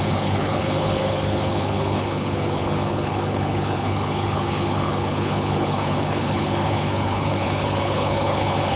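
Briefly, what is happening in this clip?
Steady low hum of shop machinery motors running at idle.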